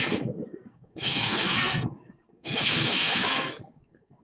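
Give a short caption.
Breath blown hard through a drinking straw onto wet acrylic paint, pushing the paint across the canvas.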